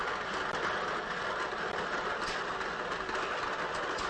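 Lottery ball draw machine running: a steady rush of mixing air and tumbling balls in the clear globe, with a few light clicks of balls striking.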